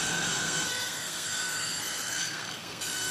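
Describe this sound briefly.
Table saw running and cutting 3/4-inch Baltic birch plywood with the blade tilted for miter cuts.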